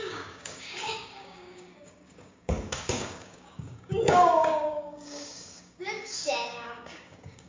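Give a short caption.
Children yelling and squealing during a rough ball game, with thuds and scuffling.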